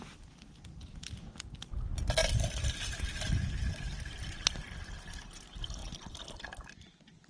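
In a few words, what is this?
pouring water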